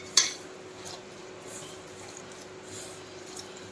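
A hand mixing ragi flour and water into dough in a stainless steel bowl, with one sharp clink against the steel about half a second in and faint, scattered contact sounds after it, over a faint steady hum.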